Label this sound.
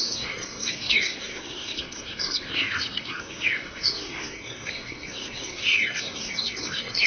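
birds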